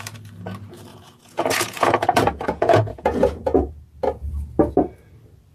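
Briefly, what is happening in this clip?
Metal tea tins handled and set down on a wooden board: a string of separate clicks and knocks from tin lids and cans, with a couple of short bursts of foil crinkling.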